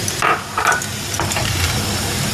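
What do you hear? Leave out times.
Wooden spatula stirring and tossing chicken pieces in a thick sauce in a frying pan over the heat, with a steady sizzle underneath and irregular knocks and scrapes of the spatula against the pan.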